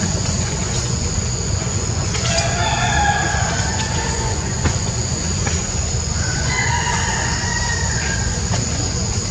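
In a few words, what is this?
rooster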